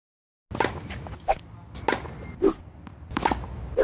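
A tennis ball hit with a table-tennis paddle and bouncing on a hard court: three sharp smacks about 1.3 seconds apart, the last one doubled, each followed by a softer bounce.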